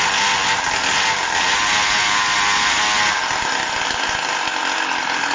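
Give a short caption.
Samurai 40cc two-stroke mini-bike engine running and being blipped, its pitch wavering up and down without revving out freely, which the owner puts down to ignition timing still set too late.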